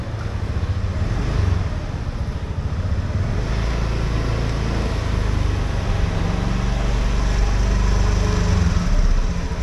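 Street traffic: engines of passing vehicles, likely motorbikes, running as a steady low rumble that swells from about three and a half seconds in and eases near the end.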